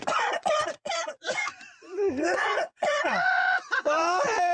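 A man's loud, high-pitched laughter: choppy cackles at first, then long held whooping notes from about three seconds in.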